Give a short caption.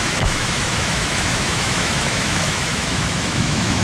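Heavy typhoon rain falling steadily as a dense, even hiss.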